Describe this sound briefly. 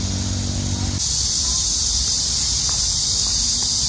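Steady high-pitched outdoor insect drone.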